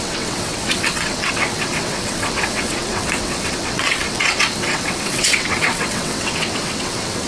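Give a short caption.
Parmesan cheese being grated on a stainless steel rasp grater: faint, short scraping strokes in irregular clusters.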